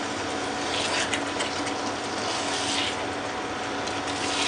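Chicken in a wet onion-tomato masala gravy sizzling in a nonstick kadai while a silicone spatula stirs it, the stirring swelling a few times. A faint steady hum from the induction cooktop lies underneath.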